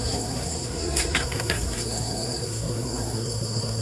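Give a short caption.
Steady high-pitched chirring of crickets, with a low steady hum beneath and a few faint paper rustles and clicks as a book's pages are handled.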